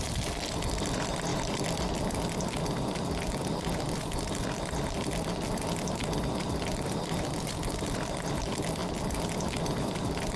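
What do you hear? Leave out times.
Cubes of bear fat sizzling and crackling as they render down in a small pot over a propane camp stove burner.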